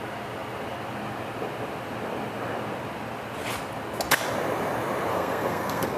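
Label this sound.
torch flame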